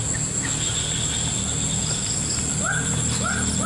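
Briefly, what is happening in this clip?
Insects droning steadily, a continuous high-pitched buzz over a quiet rural swamp ambience.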